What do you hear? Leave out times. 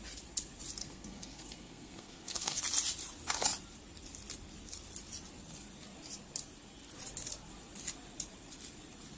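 Light, scattered clicks, taps and scrapes of a small knife and fingertips on a glass cutting board as green chillies are slit open and their seeds scraped out.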